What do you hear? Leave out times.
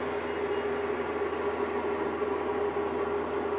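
Single-engine propeller light aircraft in flight, its piston engine and propeller running with a steady drone, heard from inside the cabin.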